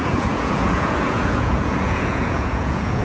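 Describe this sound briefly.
Steady background noise of distant road traffic, with no distinct event and no engine running nearby.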